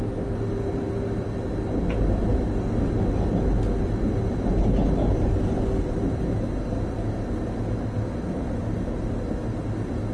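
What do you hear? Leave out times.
Train running along the track, heard from the driver's cab.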